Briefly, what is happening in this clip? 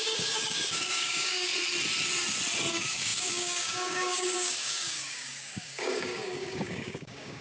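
Angle grinder with a sanding disc running against a pine board: a steady motor whine with a hissing, scouring noise as the disc works the wood.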